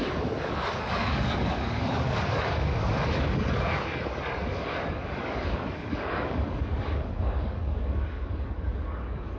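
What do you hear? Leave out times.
Twin-engine widebody jetliner's engines at takeoff thrust as it lifts off and climbs away.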